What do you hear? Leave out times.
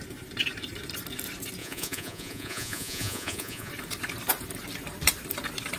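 Egg frying in hot oil in a frying pan.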